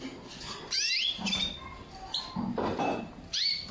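Canaries giving short, high chirping call notes, several sliding quickly upward in pitch, in small clusters about a second apart. A brief rustle comes about three seconds in.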